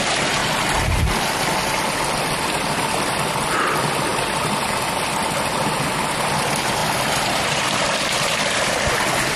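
Small waterfall and stream running low, water trickling and splashing steadily over rocks, with little flow after dry weather. A brief low thump about a second in.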